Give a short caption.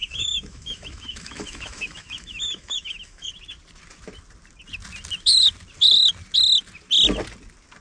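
Baby chicks peeping in a steady stream of short, high chirps.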